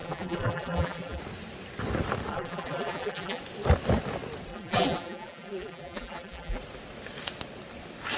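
Woven plastic sack rustling and crinkling as bamboo shoots are tipped out of it and tumble onto a plastic sheet. There are louder bursts about three and a half and four and a half seconds in and again near the end.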